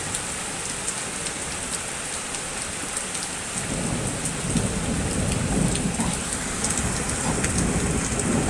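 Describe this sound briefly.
Steady rain falling, with many small raindrop ticks.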